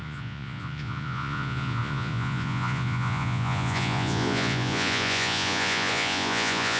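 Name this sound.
passenger train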